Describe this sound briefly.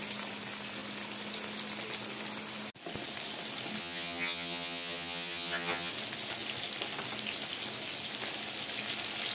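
Squares of firm tofu deep-frying in hot oil.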